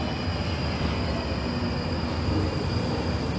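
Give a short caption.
London Underground tube train arriving at the platform.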